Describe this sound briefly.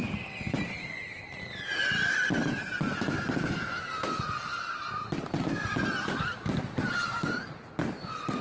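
Aerial firework shells bursting in quick succession: a run of sharp bangs and crackles.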